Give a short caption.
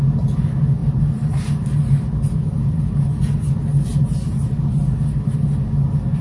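A steady low hum runs throughout.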